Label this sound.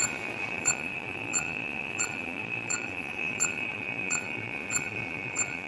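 pulse oximeter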